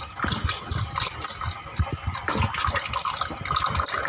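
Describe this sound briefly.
A thin stream of flour-and-water slurry pouring into a pot of stew while a silicone spatula stirs it: liquid splashing and sloshing with many irregular sharp clicks. This is the stew being thickened with the slurry.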